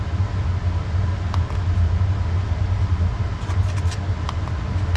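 A steady low hum with a faint high tone, and a handful of small, sharp clicks: the plastic buttons on an LED strip's inline controller being pressed to change its lighting mode.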